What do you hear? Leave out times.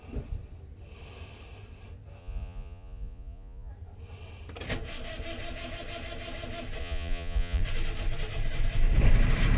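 Broom DC 30 motor cruiser's inboard engine being started from the helm key.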